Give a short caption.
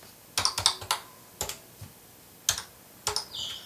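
Keys of an HP-97 calculator being pressed: sharp plastic key clicks in irregular quick groups, with short pauses between the groups.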